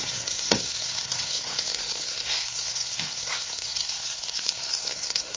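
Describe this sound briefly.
Small-fish fritters sizzling in shallow oil in an aluminium kadai, with a perforated metal spatula scraping and tapping against the pan now and then. The sizzle slowly dies down over the stretch.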